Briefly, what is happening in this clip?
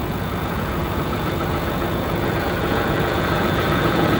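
An engine idling steadily.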